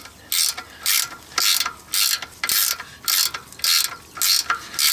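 Ratchet wrench being swung back and forth in short strokes, each backstroke a quick burst of pawl clicks, about two a second, tightening a bolt during the front brake caliper installation.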